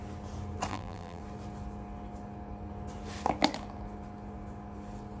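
Small handling noises as a brake caliper guide pin is wiped with a shop towel: a light click about half a second in and a quick cluster of clicks and knocks a few seconds later. A steady low hum runs underneath.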